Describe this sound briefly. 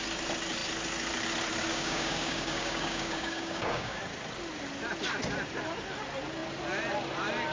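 Outdoor bustle of voices with a car engine idling, under a held, wavering tone, broken by several sharp knocks.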